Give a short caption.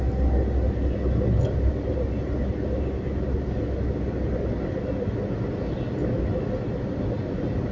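Steady low rumble of a car's engine and tyres while driving on a paved road, heard from inside the cabin.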